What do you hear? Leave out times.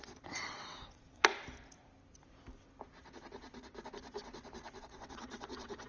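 A colored pencil scribbling on paper in quick back-and-forth strokes, shading in colour.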